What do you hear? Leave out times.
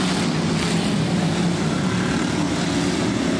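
Pure stock dirt-track race cars running at full throttle in a pack, a loud, continuous mix of engines.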